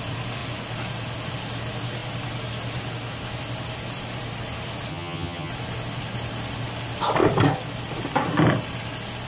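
Chicken pieces cooking in a pot with a faint, steady sizzle over a low hum. Two brief clatters near the end.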